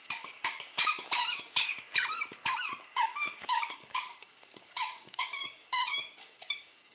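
Rubber squeaker ball from inside a chewed-up plush toy, squeaked over and over as a dog chomps on it: several short squeaks a second, starting about half a second in, with a brief pause about four and a half seconds in.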